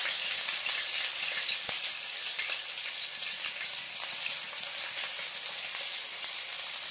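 Onion paste frying in hot mustard oil in a non-stick pan, with a steady, even sizzle and faint ticks as a wooden spatula moves through it.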